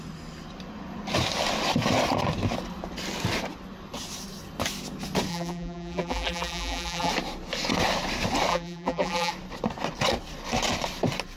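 Cardboard boxes and plastic packing wrap handled by hand: rustling and crinkling with irregular taps and knocks of cardboard, loudest about one and a half to two and a half seconds in.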